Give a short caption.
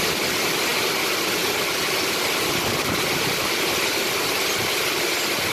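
Mountain stream rushing over rocks in white-water cascades, a steady even rush of water.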